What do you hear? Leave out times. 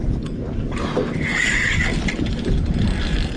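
Fishing spinning reel being cranked as a hooked redfish is brought alongside.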